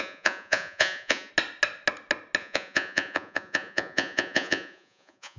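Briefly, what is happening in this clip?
Hand saw cutting dovetails in hardwood, a rapid run of even back-and-forth strokes. It comes in short stretches that stop suddenly.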